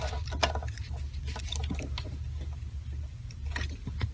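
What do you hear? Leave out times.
Light plastic clicks and rustling as a crimped wire terminal is pushed into an automotive wiring connector and the harness and connectors are handled, over a steady low hum.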